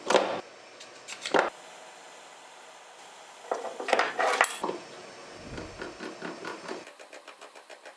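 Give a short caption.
Metal parts and hand tools handled and set down on a wooden workbench: a string of irregular clinks and knocks, some ringing briefly.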